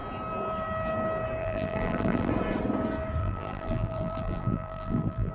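A long, steady horn note held for nearly six seconds, not rising or falling, that cuts off shortly before the end, over a low rumble. Short high chirps are scattered through the middle of it.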